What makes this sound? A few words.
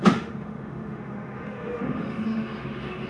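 truck engine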